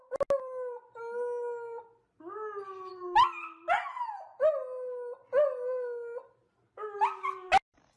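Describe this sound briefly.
Husky puppy howling: a string of drawn-out, wavering howls that rise and fall in pitch, with short breaks between them and a few brief sharp clicks.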